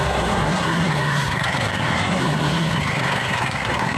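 Small compact tractor's engine working under heavy load as it pulls a hut that barely budges. Its revs start high and sag, climb again about two seconds in, then fall away.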